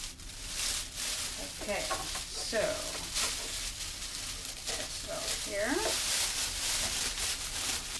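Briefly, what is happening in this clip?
Plastic liner bag crinkling and rustling as a full bag of used cat litter is pulled from a litter disposal bin and handled.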